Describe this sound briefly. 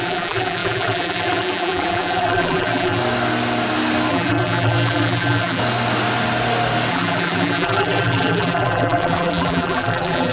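2006 Nissan Altima's 3.5-litre V6 (VQ35DE) idling steadily.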